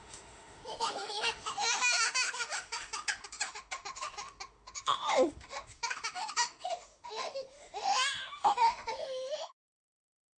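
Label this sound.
child laughter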